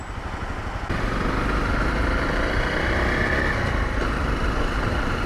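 Honda CRF250L's single-cylinder engine riding in traffic, with wind and road noise on the camera microphone. It gets louder about half a second in as the bike pulls away, then runs steadily.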